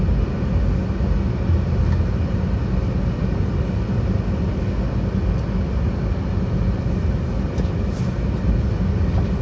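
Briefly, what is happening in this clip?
Steady low rumble of a car's engine and tyres on a snowy road, heard from inside the cabin.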